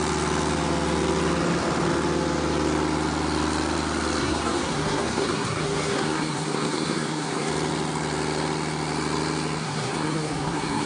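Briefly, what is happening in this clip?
Diesel generator set's John Deere 6068 six-cylinder diesel engine running, a loud, even drone that holds one steady speed.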